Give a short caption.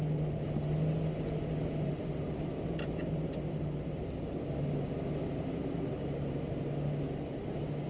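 Jeep TJ engine running steadily at low revs as the Jeep drives slowly along a dirt trail, the note wavering only slightly.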